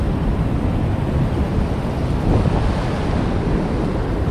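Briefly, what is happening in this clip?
Sea swell surging and breaking against a sandstone rock ledge, a steady rush of churning whitewater, with wind buffeting the microphone.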